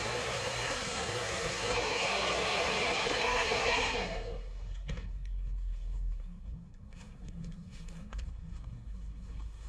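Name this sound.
hot-air blower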